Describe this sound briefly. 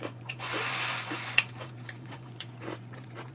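A person chewing food with the mouth closed.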